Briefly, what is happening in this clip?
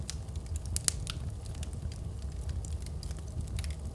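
Wood logs burning in a fireplace.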